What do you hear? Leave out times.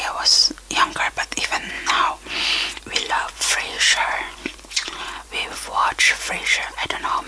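Gum chewed close to the microphone with the mouth open: a steady run of mouth clicks and smacks.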